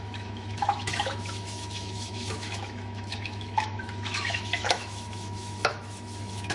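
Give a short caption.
Toilet brush scrubbing a ceramic toilet bowl: wet swishing of the bristles through the water, with irregular sharp knocks and clicks as the brush hits the porcelain, over a steady low hum.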